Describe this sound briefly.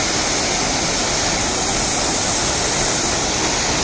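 Waterfall pouring steadily, a continuous rush of water.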